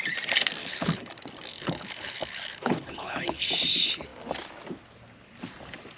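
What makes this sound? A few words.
water lapping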